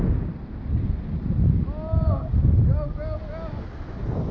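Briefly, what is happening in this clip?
Wind buffeting the microphone in gusts over surf breaking against jetty rocks.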